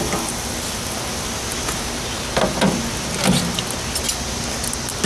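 Chunks of cherry wood being set among hot charcoal in a grill: a few light knocks and clicks of wood and tongs, scattered over a steady background hiss.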